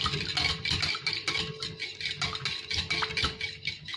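Wire whisk beating a thin batter in a glass bowl: rapid clinks of the wires against the glass, several a second, thinning out near the end.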